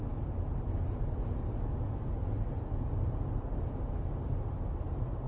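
Steady low rumble of a car's engine and road noise heard from inside the cabin, with a fainter hiss over it.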